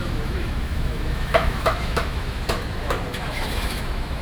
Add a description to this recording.
Traditional evening market, traffic sound